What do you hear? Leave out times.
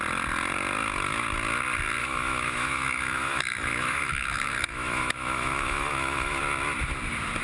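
Sport quad's engine heard from a camera mounted on the quad, ridden hard around a dirt motocross track.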